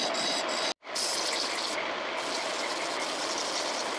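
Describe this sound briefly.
Homemade wood lathe running steadily while a turning chisel cuts into the spinning maçaranduba hardwood blank.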